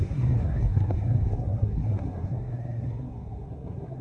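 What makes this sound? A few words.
car interior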